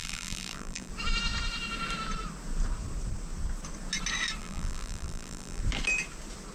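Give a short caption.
Livestock bleating.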